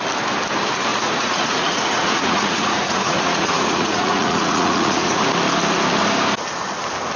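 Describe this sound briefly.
Dense, continuous clatter of many horses' hooves on a paved street. The sound changes abruptly in level a few times.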